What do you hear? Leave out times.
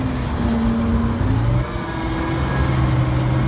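Engine of a military armoured vehicle running under way, heard from on top of the vehicle.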